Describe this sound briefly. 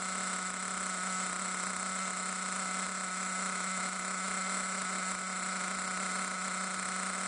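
HPI Trophy Truggy 4.6's small nitro glow engine running steadily on a stand with the wheels off the ground, a loud, high buzzing drone, as the new engine is run in.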